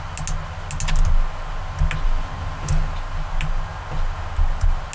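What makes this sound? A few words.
computer mouse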